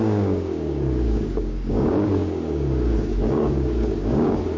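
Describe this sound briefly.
Honda Civic Type R FL5's turbocharged 2.0-litre four-cylinder through a freshly installed AWE Touring cat-back exhaust.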